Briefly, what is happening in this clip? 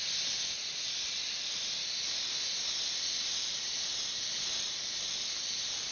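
Pressure sandblaster blasting a sheet-metal truck body panel.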